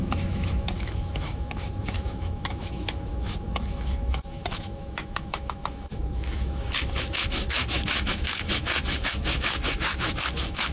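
Parmigiano cheese rubbed on a metal box grater, a run of faint short scraping strokes, followed by a pepper mill being ground: a fast, even run of loud clicks, about four or five a second, lasting around four seconds before stopping.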